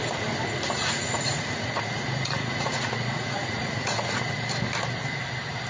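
Metal spoon stirring in an aluminium saucepan of larb, with a scatter of sharp clinks against the pot over a steady low hum.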